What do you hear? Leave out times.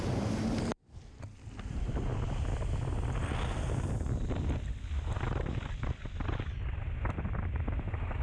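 A ski boat's engine running slowly close by, a steady low hum.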